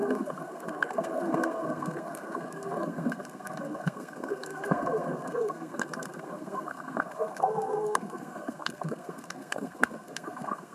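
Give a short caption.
Underwater ambience: a steady crackle of many small clicks, the sound of small rocks rolling across the sea floor in the current and tide.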